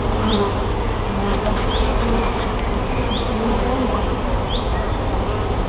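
A large swarm of honeybees clustered on a tree branch, the many bees buzzing together in a steady, dense hum.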